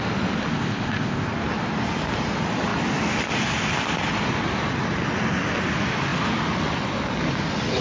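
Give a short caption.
Steady outdoor background of distant road traffic, a broad even hum with a few faint clicks.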